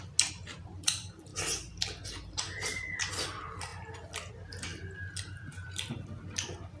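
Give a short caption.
Wet, sticky hand-eating sounds.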